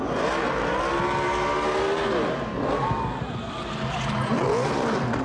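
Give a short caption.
NASCAR stock car's V8 engine revving hard during a victory burnout.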